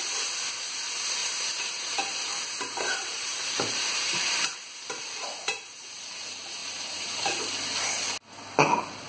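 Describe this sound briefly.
Chana dal and tempering sizzling in a small frying pan while a perforated metal spoon stirs it, with scattered scrapes and taps of the spoon against the pan.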